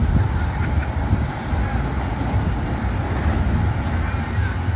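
Wind buffeting the microphone as a steady low rumble, over the even wash of surf breaking on the beach.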